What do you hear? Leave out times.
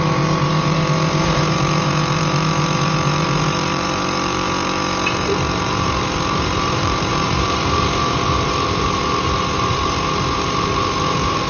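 Pertici Univer 330 double mitre saw's motors running steadily with no load, a constant whine over a hum.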